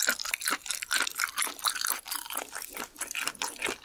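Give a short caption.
Close-miked chewing and biting of cooked abalone: a dense, irregular run of small wet crunches and clicks from the mouth.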